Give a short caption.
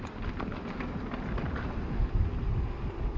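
An electric mountain bike riding over a bumpy dirt singletrack: a steady rumble with rattling and clattering as the tires go over the bumps.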